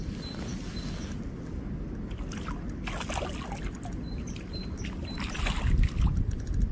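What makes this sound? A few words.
wind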